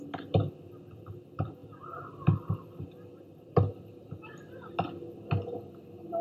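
Volleyball being struck in a rally: a string of sharp slaps of hands and arms on the ball, about a second apart.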